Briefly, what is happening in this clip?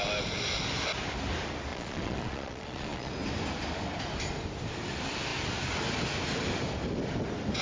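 A freight train of autorack cars rolling slowly past, its steel wheels rumbling on the rails.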